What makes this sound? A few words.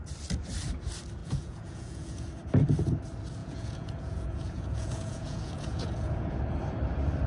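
tape handling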